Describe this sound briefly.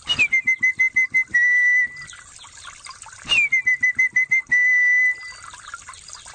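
Human whistled imitation of a Tanzanian bird's call.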